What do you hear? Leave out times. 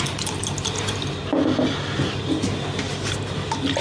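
Glass swing-top jar clinking and tapping as lavender sprigs are pushed down into the alcohol inside it, with a few sharper knocks among the light taps.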